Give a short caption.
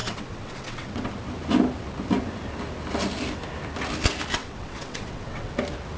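Blue masking tape crinkling and peeling under the fingers along the edge of a guitar body: irregular short crackles and rustles, some louder than others.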